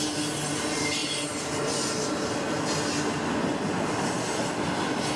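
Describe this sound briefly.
Autorack freight cars rolling by: a steady, loud rumble and rattle of steel wheels on rail, with a steady low hum running through it.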